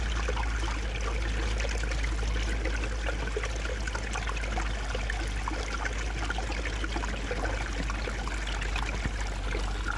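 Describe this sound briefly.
Water trickling and dribbling from the neck of an animal-skin water bag into a small metal bowl.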